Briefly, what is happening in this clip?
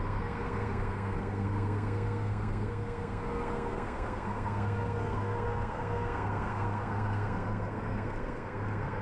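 Honda Gold Wing's flat-six engine running under way, with a steady hum that steps up and down slightly in pitch a few times, over constant wind and road noise.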